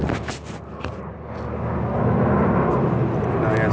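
Handling noise from a phone being swung around: a few knocks and rubs in the first second, then a steady rushing background that grows louder, with a murmured voice near the end.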